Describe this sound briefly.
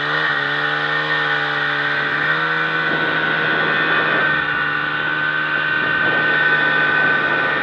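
Snowmobile engine running.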